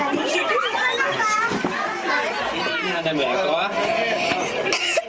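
Children's and adults' voices chattering and calling out, overlapping throughout.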